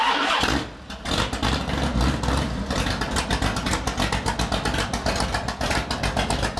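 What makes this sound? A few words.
motorcycle engine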